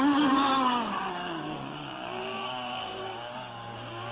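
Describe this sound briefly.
Radio-controlled speedboat motor running at speed on the water, its pitch wavering as the throttle changes.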